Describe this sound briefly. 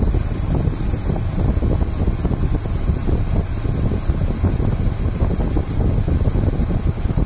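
Pickup truck engine idling steadily, heard close up at the open oil filler while an oil treatment is poured into the running engine.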